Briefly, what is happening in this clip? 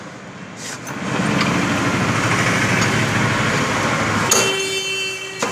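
Metal clicks of a spanner on a scooter's rear axle nut.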